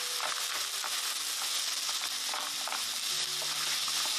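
Mince, onion and frozen peas sizzling in a frying pan while being stirred with a wooden spoon, which scrapes and taps against the pan several times.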